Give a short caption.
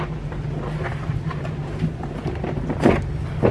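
Cardboard shipping box being handled and its flaps folded: several sharp knocks and scrapes at irregular moments, over a low steady hum.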